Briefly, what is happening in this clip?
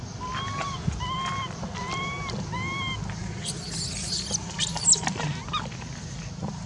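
Infant macaque crying in distress while its mother holds and drags it by the tail.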